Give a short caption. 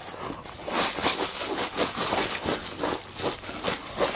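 A greyhound chewing and gnawing a soft fabric plush toy, an irregular run of short chewing and scraping noises.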